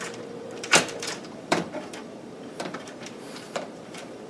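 Scattered small clicks and knocks of a water-cooling compression fitting and soft tubing being handled and twisted inside a computer case, the loudest about a second in. The fitting is resisting being screwed on.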